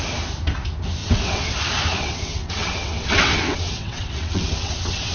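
Broom bristles sweeping a hard floor, scraping in a series of repeated strokes.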